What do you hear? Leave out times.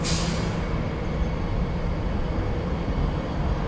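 Passenger train running slowly into the station and braking, with a steady low rumble.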